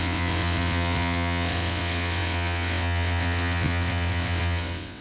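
Datsun 280ZX turbo's inline-six engine idling steadily through a short muffler, then shut off about four and a half seconds in and dying away quickly.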